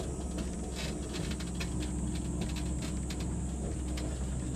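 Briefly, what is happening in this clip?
Forest monorail car running along its rail: a steady low rumble and hum.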